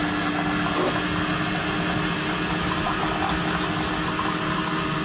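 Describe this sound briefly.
Keurig K-Compact single-serve coffee maker running a brew cycle.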